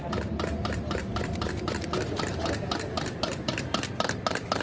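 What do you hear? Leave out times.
Vegetables being shredded on a hand grater in quick repeated strokes.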